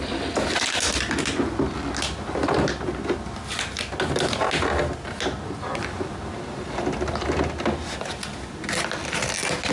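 Plastic clicks, knocks and rattles as the top assembly of an HP Envy inkjet all-in-one printer is lifted open and handled. They come irregularly, with clusters near the start and again later on.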